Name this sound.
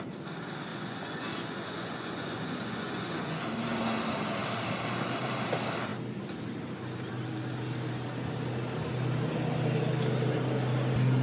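hammering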